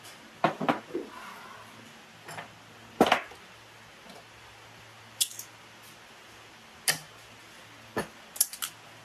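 Irregular clinks and knocks of hand tools and metal engine parts being handled and set down, about ten separate sharp sounds.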